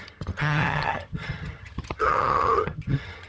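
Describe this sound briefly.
A man panting after a hard climb.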